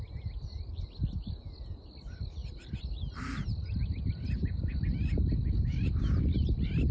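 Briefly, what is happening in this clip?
Outdoor bush ambience: many birds chirping and calling over a steady high-pitched insect drone.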